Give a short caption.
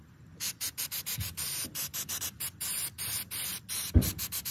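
Aerosol can of carburetor cleaner spraying in repeated short bursts of hiss onto a small ATV carburetor.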